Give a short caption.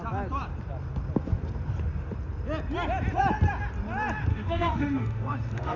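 Football being kicked and bouncing on artificial turf: several sharp thuds scattered through, between players calling out to one another across the pitch.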